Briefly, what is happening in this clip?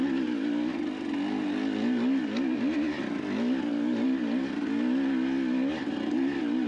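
Two-stroke engine of a 2024 Husqvarna TE300 dirt bike being ridden.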